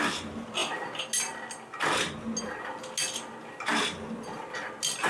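Sharp metallic clanks and clinks at uneven intervals, about eight in all, each with a short ring: steel wrench-handle rods knocking against one another.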